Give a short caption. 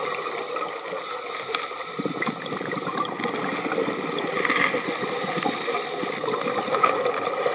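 Underwater sound of a scuba diver's regulator, heard through a camera housing: a steady rushing of bubbles that swells and fades in slow breathing cycles, with a brief hiss of inhalation between them.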